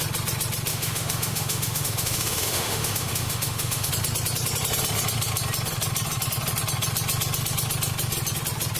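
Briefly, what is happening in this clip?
Kawasaki Ninja RR 150's single-cylinder two-stroke engine idling through its stock exhaust with the silencer gutted out. The sound is a loud, steady, fast pulsing.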